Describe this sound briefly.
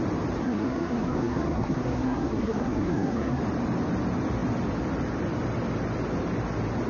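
BOPP tape slitter-rewinder machine running steadily at speed, winding rows of clear packing-tape rolls on its shafts. It makes a loud, even mechanical noise with a constant low hum.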